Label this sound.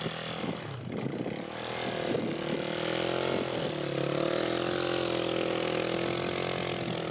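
quad engine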